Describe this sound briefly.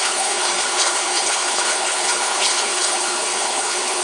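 Vintage Karger metal lathe running steadily while a carbide insert takes a cut on a steel backing plate, the chips hissing off the tool with faint ticking; the chips are coming off hot enough to show blue.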